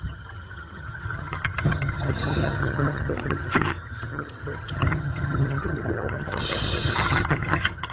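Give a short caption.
Scuba regulator breathing heard underwater.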